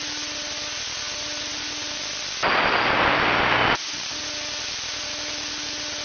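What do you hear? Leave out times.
Steady static-like hiss with a faint low hum.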